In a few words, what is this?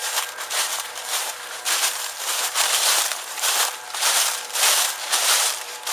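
footsteps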